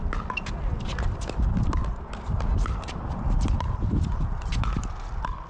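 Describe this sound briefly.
Pickleball doubles rally.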